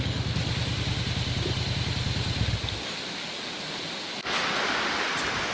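Motorcycle engine running at low revs, a rapid low pulsing that stops about three seconds in, leaving a steady outdoor hiss of breeze.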